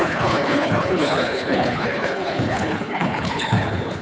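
Basketball dribbled on a hardwood gym floor, with sneakers squeaking and spectators' voices and calls filling a large gym.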